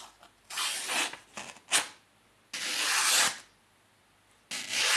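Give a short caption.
A chef's knife blade of O1 tool steel slicing through a hand-held sheet of printer paper in about nine separate strokes, each a short papery swish, with a few brief ticks between them. The slicing is a test of the sharpness of the finished edge.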